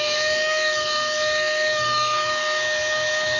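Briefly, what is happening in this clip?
Small electric sanding machine running steadily, sanding a plastic (ABS-PC) car interior handle: an even motor whine at a constant pitch over the hiss of sandpaper on plastic.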